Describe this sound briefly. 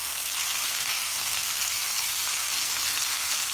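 Marinated pork chops sizzling in a ridged grill pan: a steady high frying hiss.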